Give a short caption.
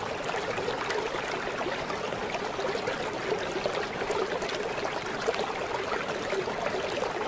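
Mountain river flowing over a bed of pebbles and stones: a steady, even rush of water with many fine crackles.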